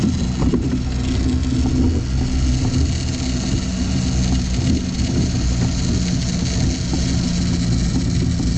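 Small outboard motor running steadily at trolling speed, over the rush of the boat's wake and wind.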